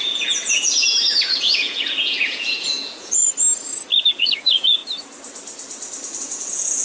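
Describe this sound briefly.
Birds chirping and calling in repeated bouts.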